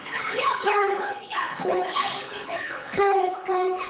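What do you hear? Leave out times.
A group of young children's voices chattering and calling out together, some drawn out into long held notes.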